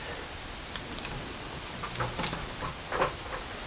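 A few faint metal clicks and light taps from a lathe chuck key being turned, closing the chuck jaws on a workpiece.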